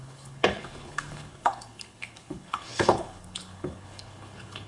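Wooden spoon stirring thick bolognese sauce in a stainless steel pot: wet squelching with irregular knocks and scrapes of the spoon against the pot, about one a second.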